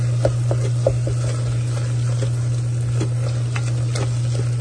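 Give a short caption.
Wooden spatula scraping and clicking against the stainless-steel inner pot of an electric pressure cooker as a thick onion-tomato masala is stirred, in short irregular strokes over a steady low hum.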